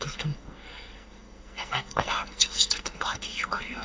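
Speech only: a spoken word ends right at the start, then after a short pause comes a couple of seconds of hushed, near-whispered talk.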